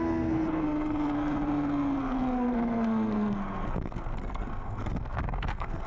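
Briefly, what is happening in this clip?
2017 Yamaha R6's inline-four engine with a Spark exhaust running hard on track, with wind rush on the onboard camera.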